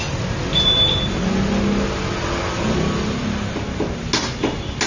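Steady shop and traffic rumble, then from about four seconds in a few sharp metallic clicks, roughly three a second, from a hand wrench working on the steering head of a Samurai 155 scooter whose handlebar turns stiffly.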